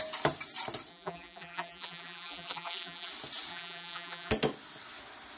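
Chopped shrimp, onions, celery and garlic sizzling in a hot metal frying pan while a utensil stirs and scrapes against the pan, with two sharp knocks about four seconds in. The stirring stops near the end, leaving the sizzle alone.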